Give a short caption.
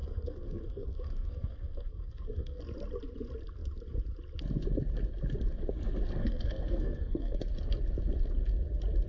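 Muffled underwater sound picked up by a submerged camera.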